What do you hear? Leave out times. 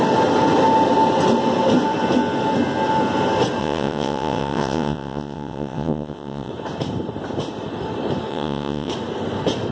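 WAP-7 electric locomotive and LHB passenger coaches running past: a steady rumble of wheels on rail.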